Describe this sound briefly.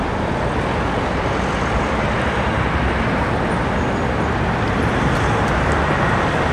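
Diesel freight locomotive hauling a train of tank wagons, approaching.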